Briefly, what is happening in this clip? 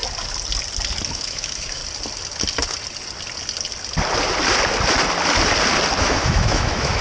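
Creek water rushing and splashing around a kayak running shallow riffles.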